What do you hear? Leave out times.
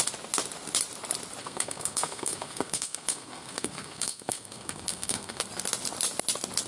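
Crisscross fire of dry split kindling and feather sticks crackling and snapping as it catches, many sharp pops in quick irregular succession.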